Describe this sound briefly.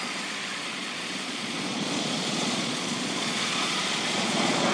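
Steady outdoor background noise with no clear single source.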